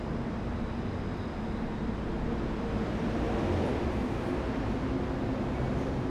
Perugia, Italy - traffic from the minimetro station of fontiveggie
traffic from the station